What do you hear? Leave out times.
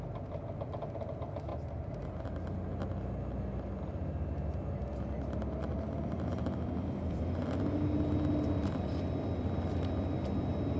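Detroit Diesel Series 60 diesel engine of a 2002 MCI D4000 coach, heard from the rear seats inside the bus while it drives.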